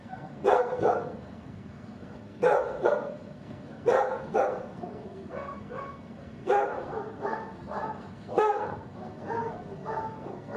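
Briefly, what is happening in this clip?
Dogs barking in a shelter kennel.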